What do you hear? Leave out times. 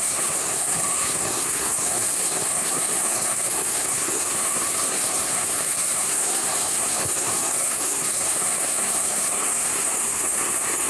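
Steady whirring hum of an LED PCB heating machine as it heats the board to solder the LEDs down, with a few faint taps.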